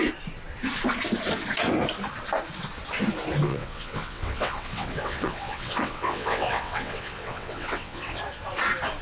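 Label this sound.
mortar and pestle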